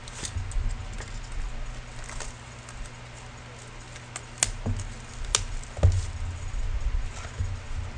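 A cardboard box of Upper Deck Ice hockey cards handled and opened by hand on a tabletop: light taps and scrapes, with a few sharp clicks and low thumps around the middle, over a low steady hum.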